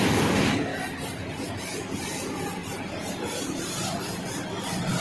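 CNC laser cutting machine cutting steel sheet: a steady hiss with a low hum, louder for about the first second.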